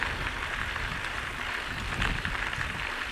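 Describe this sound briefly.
Mountain bike tyres rolling over a gravel-and-dirt singletrack, a steady gritty hiss with scattered rattles and clicks from the bike.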